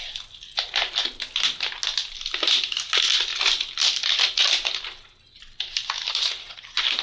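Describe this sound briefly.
iPad box packaging being handled: irregular rustling and crinkling in quick flurries.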